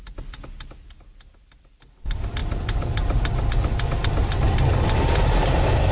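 Rapid, evenly spaced clicks, about five a second, as the Toyota Yaris's climate-control temperature button is held down to step the setting lower. About two seconds in, the air-conditioning blower comes on and speeds up steadily, a rushing sound with a faint whine, as the automatic climate control raises fan speed for the lower set temperature.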